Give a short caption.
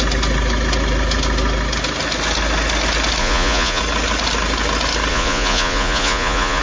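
VW TDI diesel engine running at idle with a loud metallic rattle and knocking from the engine and gearbox, the noise of a failing dual-mass flywheel.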